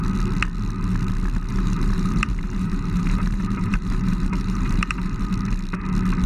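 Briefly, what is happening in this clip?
Steady wind rumble on the microphone of a handlebar-mounted camera on a road bike riding at speed.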